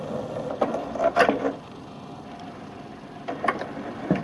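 Sony CDP-C325 five-disc carousel CD player turning its carousel on a freshly replaced drive belt: a steady motor whir with clicks and knocks as it indexes between disc positions. It stops briefly about two seconds in, then clicks and starts turning again near the end.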